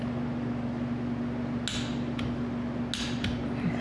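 Torque wrench on a Polaris Sportsman 700 cylinder head bolt clicking twice, a sharp metallic click about two seconds in and another about a second later, the sign that the bolt has reached its 35 ft-lb torque setting. A steady low hum runs underneath.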